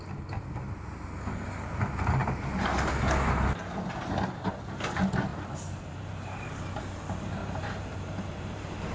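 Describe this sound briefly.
Komatsu PC200 excavator's diesel engine running under working load, louder in stretches as the arm and bucket move, with scattered knocks and scrapes of the bucket against broken asphalt. Road traffic passes alongside.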